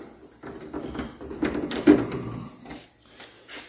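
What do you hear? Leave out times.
Light metal clicks and rattles of a hood pin and its ring clip being turned and fitted through the pin's scuff plate on a fiberglass hood.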